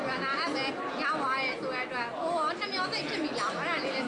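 Speech only: a woman talking in Burmese, with no other sound standing out.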